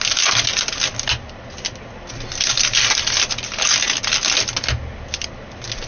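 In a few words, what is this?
card packs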